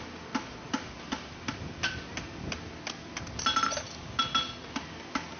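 Farrier's hammer striking a red-hot steel horseshoe bar on an anvil, forging the shoe, in a steady rhythm of about two to three blows a second. A few blows about three and a half and four and a half seconds in ring out louder with a clear metallic tone.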